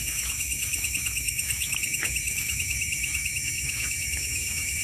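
Night insect chorus of crickets: a steady, fast-pulsing trill with continuous higher buzzing above it, and a few faint clicks.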